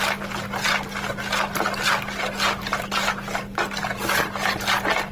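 Metal spoon stirring foamy, detergent-laced liquid in a plastic bowl: irregular swishes and light scrapes, several a second, over a faint steady hum.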